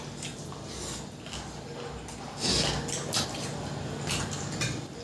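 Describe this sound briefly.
Eating by hand: fingers mixing rice with curry on steel plates.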